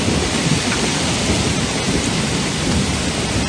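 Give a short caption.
Heavy wind-driven rain of a severe thunderstorm, a steady rushing noise with gusts churning in the low end.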